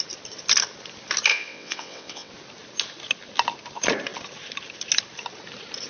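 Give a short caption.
Plastic ignition-coil connectors on a Honda CBR954 Fireblade being unplugged by hand and quickshifter splitter plugs pushed in, with the wiring loom rustling. Scattered sharp clicks.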